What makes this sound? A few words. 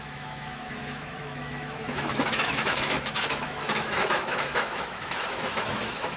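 excavator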